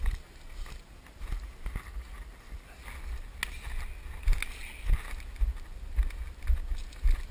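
Footsteps on a dirt road, heard through a helmet-mounted action camera as dull thumps about twice a second, with two sharp clicks near the middle.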